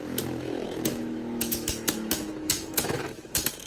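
Two Beyblade Burst tops, Wind Knight and Devil Sword Xcalibur, spinning in a plastic stadium. They give a steady whir that thins out about halfway through, with repeated sharp clacks as they strike each other, bunched in quick clusters.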